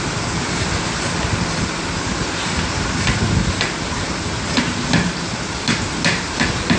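Knife scraping the skin off snake gourds: a run of short, sharp scrapes in the second half, over a steady low rumble.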